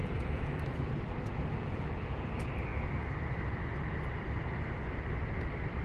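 Steady airliner cabin noise in flight: the deep, even rumble of engines and airflow through the fuselage, with a softer hiss above it.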